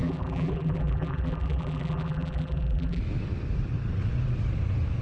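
Motorcycle engine running at a steady road speed on a gravel road, with wind noise on the microphone. Near the end it cuts abruptly to a steadier, clearly pitched engine hum.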